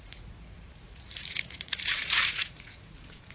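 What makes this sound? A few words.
bubble wrap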